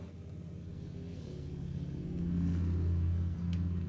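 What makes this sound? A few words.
vehicle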